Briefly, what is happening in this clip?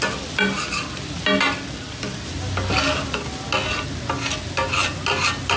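Metal spatula scraping and clacking irregularly against a large flat tawa griddle as chicken is stirred and fried, with hot oil sizzling steadily underneath.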